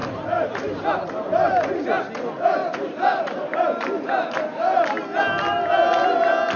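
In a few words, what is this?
crowd chanting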